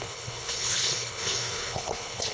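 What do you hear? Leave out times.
A few light clicks and soft rustles from handling a ThinkPad X200 Tablet laptop as it is switched on, over a faint steady hum.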